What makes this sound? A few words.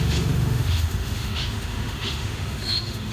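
engine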